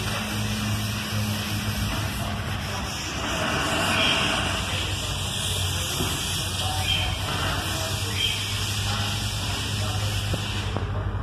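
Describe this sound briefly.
Sandpaper on a hand sanding block scratching over a bare iron gate, a steady hiss with a low hum underneath.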